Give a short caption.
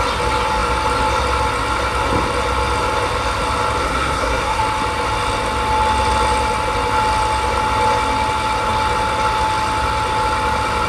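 Electric pedestal fan running with a steady hum and a fixed whine that does not change.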